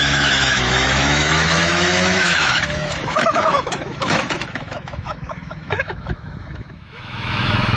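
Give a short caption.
Motorcycle engine running steadily at road speed with wind rush, heard from a camera on the bike.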